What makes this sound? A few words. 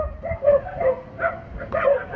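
dog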